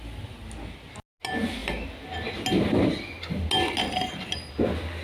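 A spoon clinking against a bowl a few times as thick spinach-and-paneer gravy is served out, with soft scraping of the gravy between the clinks.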